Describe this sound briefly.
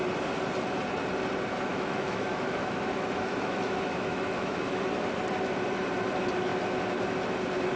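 A John Deere combine running steadily while harvesting wheat, heard from inside the cab: a constant engine and machinery drone with a steady whining tone.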